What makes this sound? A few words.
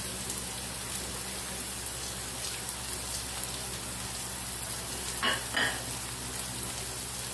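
frying onions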